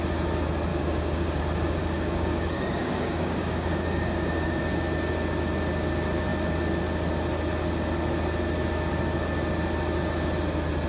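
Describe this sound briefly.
Furukawa HCR1500ED-II crawler drill rig running steadily.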